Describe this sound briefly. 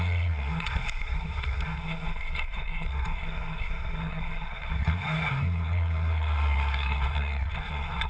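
BMW F800GS parallel-twin engine running at a steady cruising speed, with wind rushing past the camera.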